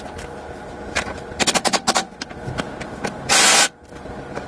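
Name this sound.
impact wrench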